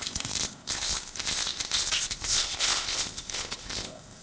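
Foil wrapper of a trading-card pack being crinkled and torn open by hand, a dense run of sharp crackles that stops shortly before the end.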